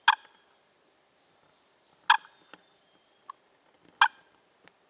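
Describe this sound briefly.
Turkey clucks.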